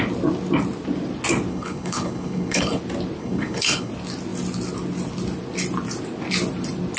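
Someone chewing rotisserie chicken, with scattered wet mouth clicks and smacks at a faint level, the sharpest about three and a half seconds in. A faint steady low hum runs underneath.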